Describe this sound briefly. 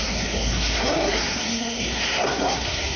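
Pressure washer spraying a jet of water against a car's lower door panels and sills, a continuous hiss as it rinses off wash foam. A steady hum runs underneath.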